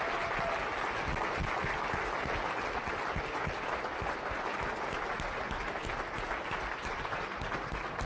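Audience applauding, a steady round of clapping.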